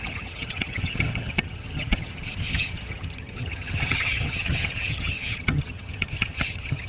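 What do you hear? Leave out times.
Wind buffeting the microphone over a flowing salmon river.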